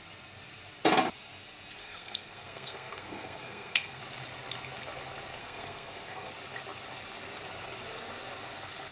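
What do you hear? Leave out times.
Samosas deep-frying in hot oil: a steady bubbling sizzle.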